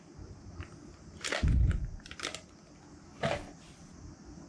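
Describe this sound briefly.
Handling noises.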